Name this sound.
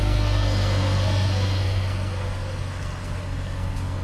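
car engine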